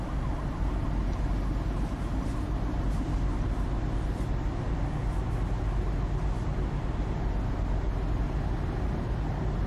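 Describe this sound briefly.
Steady low rumble of harbour and city background noise.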